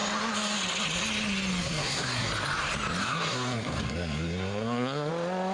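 Skoda Fabia R5 rally car's turbocharged 1.6-litre four-cylinder engine passing at stage speed. The engine note holds steady, dips and wavers about halfway through, then climbs steadily as the car accelerates away, over a hiss of tyres on the road.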